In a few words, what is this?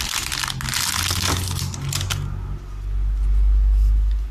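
plastic bag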